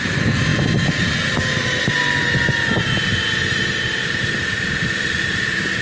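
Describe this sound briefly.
Truck-mounted crane's engine running steadily while it holds and swings a manufactured-home section, with a steady high whine over the engine.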